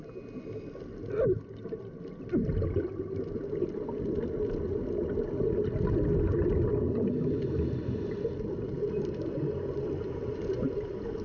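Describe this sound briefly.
Underwater ambience picked up by a GoPro in its dive housing: a steady, dense low wash with gurgling water and faint steady hums above it.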